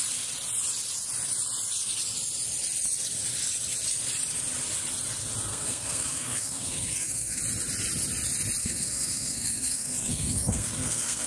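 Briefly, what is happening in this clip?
Mil Mi-17 helicopters' turbine engines and rotors running on the ground.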